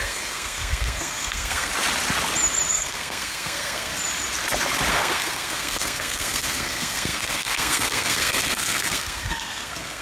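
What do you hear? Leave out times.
Mountain bike tyres rolling over a wet, muddy lane and splashing through puddles, with a few louder swishes.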